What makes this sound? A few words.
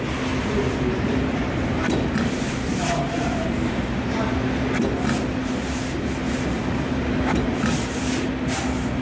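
machine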